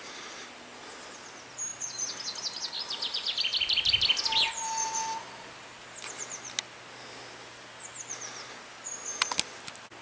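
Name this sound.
footsteps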